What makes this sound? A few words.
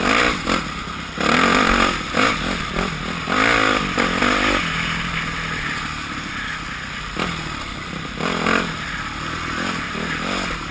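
dirt bike engine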